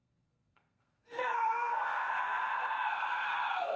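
A woman's scream of distress, starting about a second in and held steady on one pitch for about three seconds before falling off at the end.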